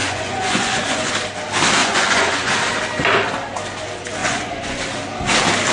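Handling noises of hard parts being moved and scraped, with one sharp knock about three seconds in.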